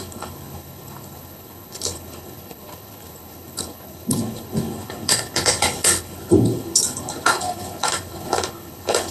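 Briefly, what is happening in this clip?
Close-up biting and chewing of hard white chips coated in black paste: sharp crunches and crackles.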